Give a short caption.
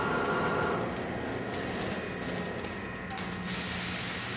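A weigh-type powder filling machine on a sugar run.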